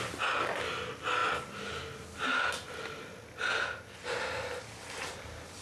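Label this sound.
breathing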